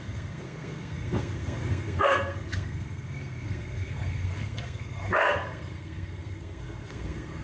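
A dog barking twice, single short barks about three seconds apart, over a low steady hum.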